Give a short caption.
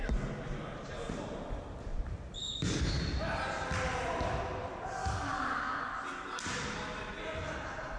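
Volleyball being played in a large, echoing gym hall: repeated sharp slaps of hands striking the ball and the ball hitting the floor, scattered through a rally.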